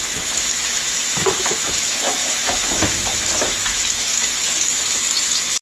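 Steady sizzle of food frying on the stove: sliced onions cooking in a skillet, with french fries frying in a saucepan of oil beside them. A few light knocks sound in the first half.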